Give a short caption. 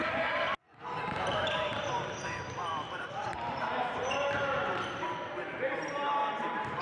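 Live gym sound of a basketball game: a basketball bouncing on the hardwood and a hubbub of players' voices, echoing in the hall. It is broken by three brief gaps where clips are cut together.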